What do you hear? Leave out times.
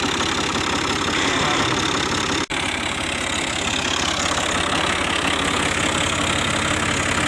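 Tractor diesel engine idling steadily.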